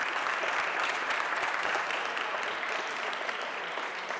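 Audience applauding, a dense patter of many hands clapping that begins to ease off near the end.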